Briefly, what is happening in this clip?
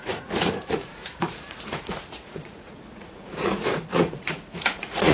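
Hands rubbing and scraping over a large taped cardboard box while working its tape and flaps open, with scattered irregular knocks and scrapes.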